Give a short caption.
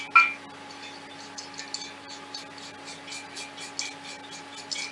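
Metal parts of a 3D printer frame (aluminium extrusion and frame plate) clinking and knocking together as they are fitted by hand.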